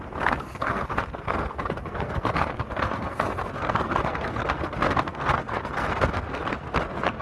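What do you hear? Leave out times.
Continuous rushing wind and road noise of a car moving at highway speed, heard from inside the vehicle, flickering unevenly throughout.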